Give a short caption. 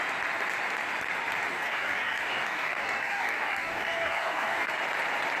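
Large arena audience applauding, a steady dense clapping.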